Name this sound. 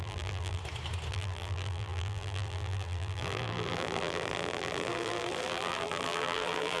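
race car engine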